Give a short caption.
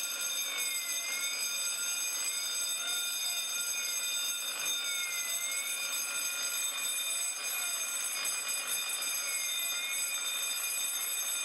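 Fire alarm sounders going off together after the beam smoke detector has been tripped in a smoke test. There is a steady shrill tone.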